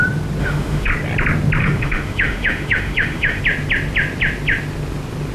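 A bird singing a quick run of short, falling chirps, about four a second, that starts about half a second in and stops about a second before the end.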